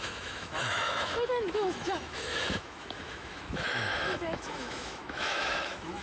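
A person breathing hard and loud into the phone microphone after jogging in freezing air, one gasping breath every second or two.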